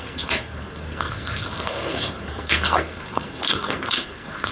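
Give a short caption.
A person eating with their fingers close to the microphone: chewing and lip smacking, with many sharp wet clicks at irregular intervals, and fingers being sucked clean.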